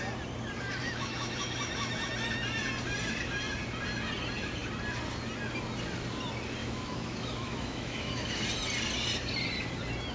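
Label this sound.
gull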